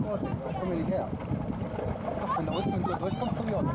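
Indistinct voices of several people talking over one another, with a low rumble of wind on the microphone.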